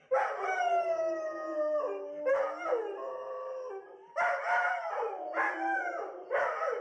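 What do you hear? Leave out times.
Two Doberman pinschers howling. One long wavering howl comes first.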